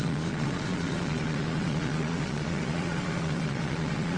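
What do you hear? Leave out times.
Kubota L3700SU compact tractor's diesel engine running steadily, with a few faint clicks.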